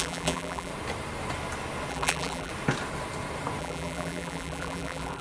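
A few faint, sharp clicks and taps from small model parts being handled during pushrod and servo fitting, over quiet room tone.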